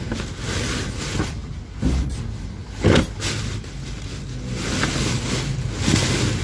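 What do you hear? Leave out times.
Plastic rubbish bags rustling and crinkling as they are handled and pulled about, with a few sharp knocks.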